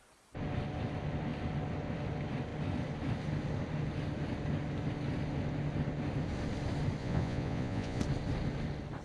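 Skiff's outboard motor running steadily under way, with wind buffeting the microphone and water rushing past the hull. It cuts in suddenly about half a second in and fades out just before the end.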